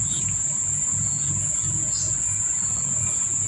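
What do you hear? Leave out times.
Steady high-pitched insect chirring, with a few short chirps now and then.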